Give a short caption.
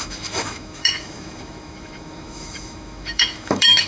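Steel parts clinking as a drilled stainless steel knife blank and a steel block are handled and set against each other: a handful of short ringing metal clinks.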